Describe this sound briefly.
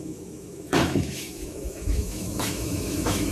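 Ladle knocking against the side of a cooking pot while stirring, with several sharp clinks.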